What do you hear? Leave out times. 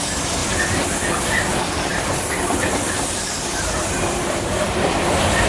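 A loaded coal train of HXA bogie hopper wagons rolling past at speed: a steady rumble of wheels on the rails with clattering over the track and occasional short, high wheel squeaks.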